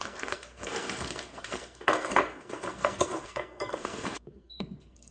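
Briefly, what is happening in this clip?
Handling noises from unpacking on a glass-topped table: plastic drink bottles and a cardboard box being picked up, set down and opened, with knocks, clinks and rustling.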